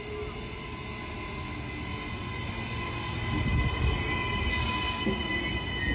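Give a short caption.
Queensland Rail New Generation Rollingstock electric train coming into the platform at low speed: wheel-on-rail rumble that grows louder as it draws near.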